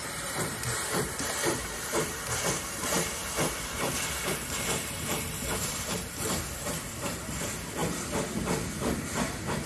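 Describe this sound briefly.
Steam hissing steadily from a steam-hauled train of carriages moving slowly past.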